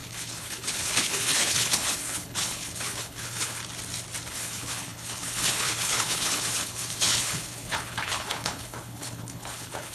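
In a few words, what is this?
plastic gloves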